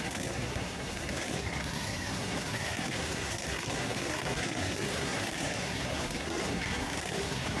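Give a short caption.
Motorcycle engines running at idle.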